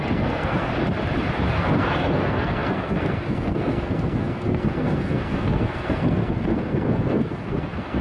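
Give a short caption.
Jet airliner engines at takeoff power as a Singapore Airlines twin-jet rolls and lifts off, with heavy wind buffeting on the microphone.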